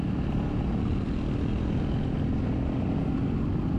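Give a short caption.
Royal Enfield Hunter 350's single-cylinder engine, heard from on board while riding at a fairly steady speed, the engine note drifting only slightly.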